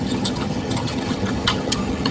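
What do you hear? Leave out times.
Irregular light clicks and taps, a couple of dozen spread unevenly.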